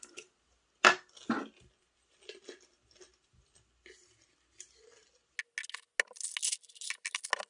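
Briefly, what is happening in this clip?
Handling clicks of a snap-lid plastic pill case and a metal screw cap coming off a glass vitamin bottle.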